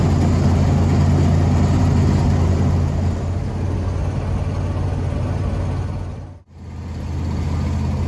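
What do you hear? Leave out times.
Vehicle driving at speed: a steady engine drone under road and wind noise.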